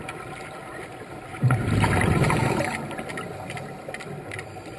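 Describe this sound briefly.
Underwater scuba diver breathing through a regulator.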